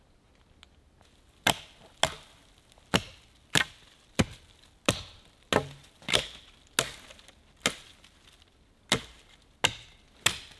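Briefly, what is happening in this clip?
A hatchet chopping into a green sapling.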